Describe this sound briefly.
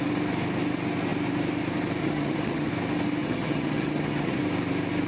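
Snack-pellet production machinery running steadily: a loud, even motor noise with a strong low hum.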